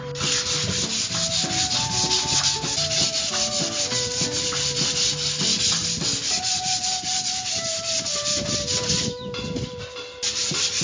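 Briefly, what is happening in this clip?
Sandpaper rubbed by hand over the wooden side of a computer cabinet in fast back-and-forth strokes.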